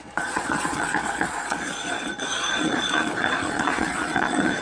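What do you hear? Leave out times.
Wooden pestle stirring a thick, gritty paste of mica powder (kira) in a ceramic mortar.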